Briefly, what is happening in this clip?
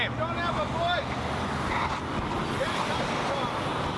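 Road traffic passing through an intersection.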